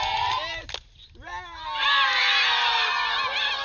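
A group of young children singing together in high voices: a short phrase, a brief pause about a second in, then a long held phrase sung by many voices at once, its pitch sinking slowly.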